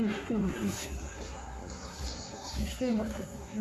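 A person's voice: a few short, low-pitched syllables at the start and again about three seconds in, the words not made out.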